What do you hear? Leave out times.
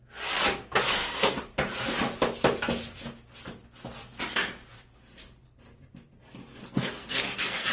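Freshly hung wallpaper being rubbed flat against the wall with a hand-held pad, a rapid rubbing scrape.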